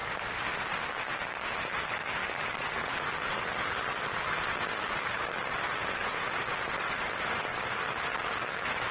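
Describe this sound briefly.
Steady rain falling on leaves and wet ground, with scattered close drop taps.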